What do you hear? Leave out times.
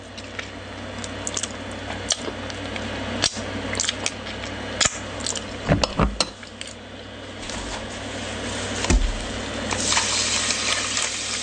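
Close-miked mouth sounds of eating by hand and licking fingers.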